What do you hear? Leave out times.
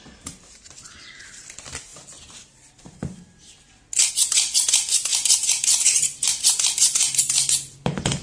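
Paper pattern being cut out by hand.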